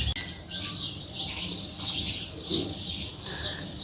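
Small nesting birds chirping, a faint, busy run of short high twittering calls, several a second.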